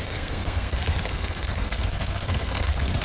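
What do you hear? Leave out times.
Computer keyboard typing: a quick, uneven run of light key clicks as a line of code is typed.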